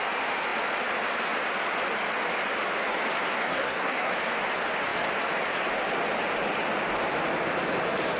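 Crowd applauding, a steady dense clapping that holds at an even level throughout.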